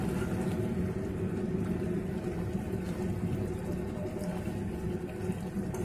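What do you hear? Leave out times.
Chicken curry boiling hard in an aluminium pot over a high gas flame.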